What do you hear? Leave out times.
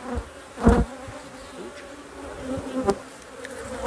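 Honeybees buzzing around an opened hive, a steady hum, with a few short sharp knocks scattered through it.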